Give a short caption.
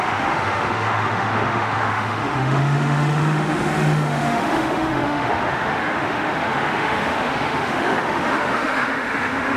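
Steady road traffic noise.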